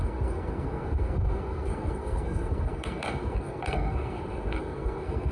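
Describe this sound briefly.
A few sharp small plastic clicks.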